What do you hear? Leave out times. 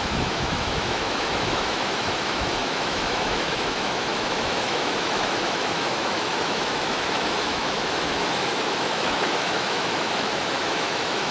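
Whitewater rapids rushing steadily over rocks, a constant even wash of water noise.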